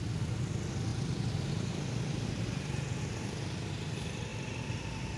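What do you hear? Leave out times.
Steady low rumble of background noise, even in level.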